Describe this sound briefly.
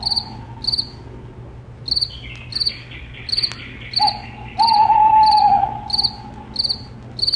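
Outdoor nature soundtrack.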